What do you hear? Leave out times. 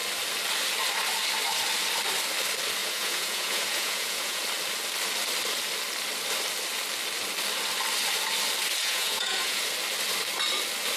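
Oil and tomato purée sizzling in an aluminium pan, stirred and scraped with a metal spoon.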